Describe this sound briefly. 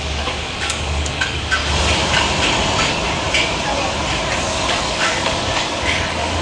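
Busy hawker-stall ambience: scattered clinks and clatter of metal utensils over background chatter and a steady low hum.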